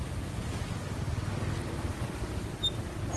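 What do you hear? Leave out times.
A motor vehicle running: a steady low rumble with a fluttering, wind-like noise over it.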